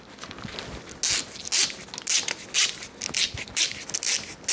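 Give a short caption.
Corrugated plastic split-loom tubing crackling and rasping as it is drawn along a 3D-printed loom tool that spreads its slit and feeds the wire inside.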